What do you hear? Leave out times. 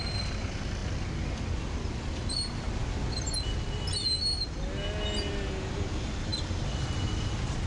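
Road traffic heard from a moving motorcycle on a wet road: a steady low rumble of engine, tyre and wind noise.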